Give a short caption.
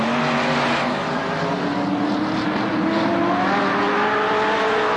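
Several late model race cars running at speed on an oval, their V8 engines overlapping and rising and falling in pitch as they rev down the straights and lift for the turns.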